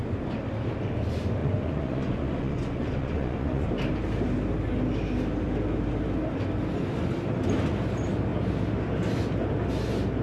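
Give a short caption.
Cabin sound of an Otokar Doruk 190H city bus driving in traffic: its Deutz turbo-diesel engine running under way with a steady low rumble and road noise.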